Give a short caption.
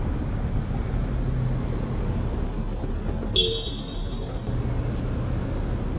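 Steady low engine rumble.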